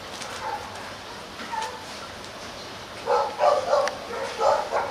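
Hmong bobtail dog whining and yipping in courtship, a run of short high-pitched whines starting about three seconds in and repeating to the end.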